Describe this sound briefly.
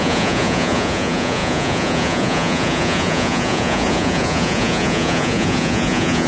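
The engine and propeller of an aircraft running in a steady drone, with a constant low hum under a rushing noise.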